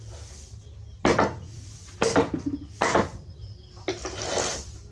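Kitchen knife chopping raw pork on a wooden tree-stump chopping block: four sharp blade-on-wood chops, about a second apart.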